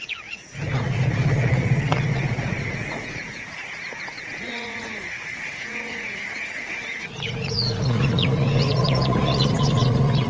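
African elephants rumbling: two long, low, steady rumbles, the first starting about a second in and the second about two-thirds of the way through, with birds chirping behind the second.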